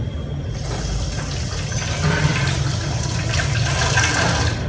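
Water running or splashing for about four seconds, starting and stopping abruptly, over a steady low hum.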